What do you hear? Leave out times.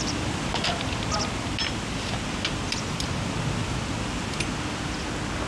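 A few short, sharp, light clicks and taps of fishing tackle being handled at an angler's seat box.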